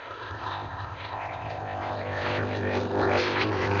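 Small propeller aircraft's piston engine running at a steady pitch, growing louder over the first few seconds and then holding level.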